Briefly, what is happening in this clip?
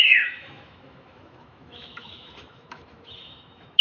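Common bulbul singing: bursts of loud, quick whistled phrases of falling and rising notes, with short pauses between the bursts.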